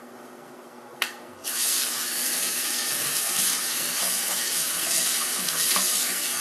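A click about a second in, then a bathroom sink tap turned on, water running steadily into the basin.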